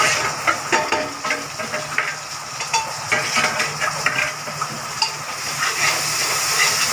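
Onions frying in oil in a pressure cooker as powdered spices are scraped in from a steel plate with a metal ladle and stirred, with frequent small metal clinks. The sizzle grows stronger about five seconds in as the spices hit the hot oil.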